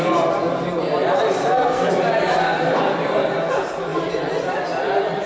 former Liben Synagoge
quite interieur of the synagoge and transfer to the nearby pub
Favourite sounds of Prague project
May 2011